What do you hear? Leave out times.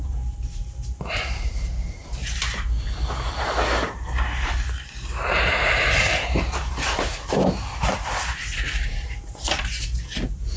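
Hands smoothing a large sheet of paper pressed onto a glued print.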